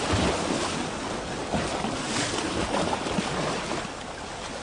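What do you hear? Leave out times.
Recorded ocean surf ambience: a dense, steady rush of waves.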